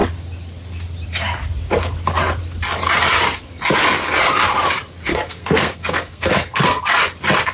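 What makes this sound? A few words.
scraping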